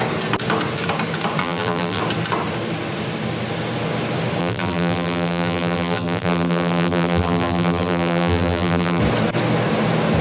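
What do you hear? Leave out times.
Refrigeration unit of a rolled ice cream cold plate running with a steady, loud hum. Metal spatulas scrape and tap on the stainless-steel plate as the sorbet is chopped, spread and rolled.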